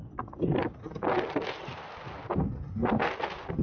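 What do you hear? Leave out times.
Wind buffeting the microphone of a camera riding along on an electric bike: a steady low rumble.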